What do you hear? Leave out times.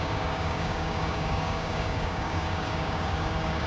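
Steady machine noise: a constant rush with several whining tones that drift slowly up and down in pitch.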